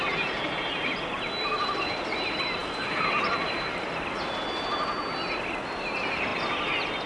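Forest ambience: many birds chirping and calling over one another, a short trilled call recurring every couple of seconds, with thin steady high insect-like tones.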